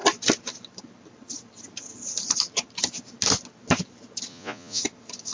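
Trading cards being handled on a tabletop: soft slides and scrapes of card stock with scattered light clicks, and one sharper click a little before three and a half seconds in.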